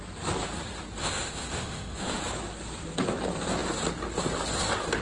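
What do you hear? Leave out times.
Plastic grocery bags and packaging rustling and crinkling as they are handled, in an irregular run of crackles.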